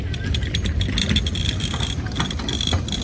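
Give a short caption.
Wind buffeting the microphone as a steady low rumble, with scattered light clicks.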